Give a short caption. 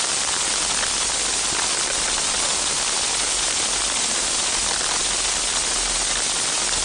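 Steady hiss of recording noise from the microphone, with a faint low hum underneath and a few faint ticks.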